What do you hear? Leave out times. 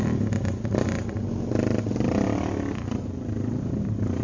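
Off-road motorcycle engines revving and easing off again and again, with scattered short knocks.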